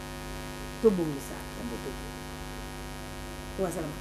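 Steady electrical mains hum, with a woman's short cry falling in pitch about a second in and her voice again near the end.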